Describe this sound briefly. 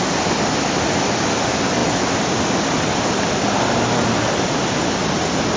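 Waterfalls and river rapids: a steady, even rush of water.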